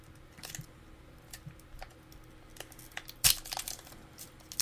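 Foil wrapper of a Pokémon booster pack crinkling and tearing as fingers pick and pull at its sealed top edge, in scattered small crackles with a louder crackle about three and a half seconds in and again near the end. The pack is not opening cleanly.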